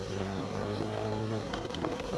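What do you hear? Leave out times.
Motorcycle engine running under way at a steady cruise, with a rush of wind.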